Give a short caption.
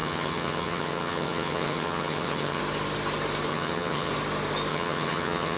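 Steady electric hum of an aquarium pump running.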